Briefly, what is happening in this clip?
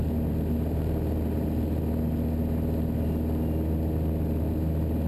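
Single-engine Piper PA-28-181 Archer II's four-cylinder Lycoming engine and propeller running steadily at full takeoff power through the takeoff roll and into the climb, heard from inside the cockpit.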